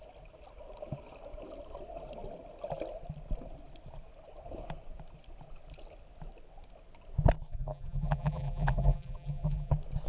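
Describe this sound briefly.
Muffled water noise from an underwater camera moving through the sea: irregular low sloshing and gurgling surges with scattered clicks, over a steady hum.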